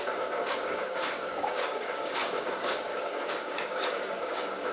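Raw celery being chewed: faint crisp crunches at a steady rhythm, about two a second.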